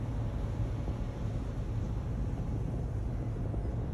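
Steady low rumble of wind buffeting the microphone, with surf washing on the shore underneath.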